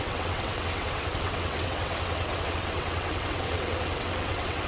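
Engine of an off-road 4x4 running steadily at low speed, a deep rumble, with a constant high-pitched whine over it.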